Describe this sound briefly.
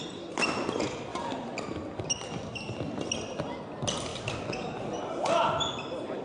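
Badminton rally: sharp cracks of rackets striking the shuttlecock, with shoes squeaking on the gym court floor in short high chirps between the hits.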